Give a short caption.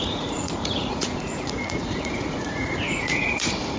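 Wood fire crackling in a metal fire pit.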